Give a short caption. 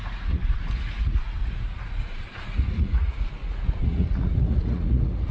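Wind buffeting the microphone, a loud, gusty low rumble, with faint steps crunching in snow underneath.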